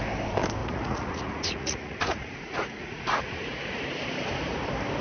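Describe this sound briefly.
Steady outdoor background noise of wind and distant road traffic.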